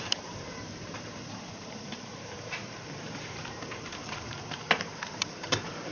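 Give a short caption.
Open outdoor ambience with scattered sharp taps during a long jump.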